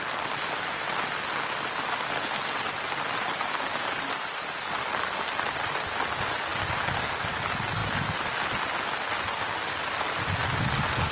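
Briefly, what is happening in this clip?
Steady rain falling on foliage and wet ground, a continuous even hiss.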